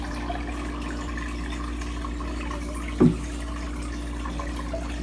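Turtle tank's water filter running: a steady hum with water trickling. A single short, low thump a little past halfway through.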